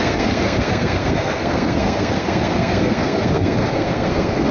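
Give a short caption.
Low surf breaking and washing up a sandy beach, with wind buffeting the microphone.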